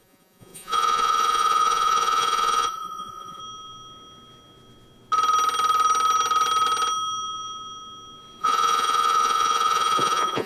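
Landline telephone ringing three times, each ring about two seconds long. The third ring stops abruptly, followed by a few clicks and knocks as the handset is picked up.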